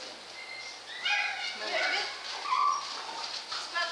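A small dog whining and yipping in several short, high-pitched calls, with people's voices around it.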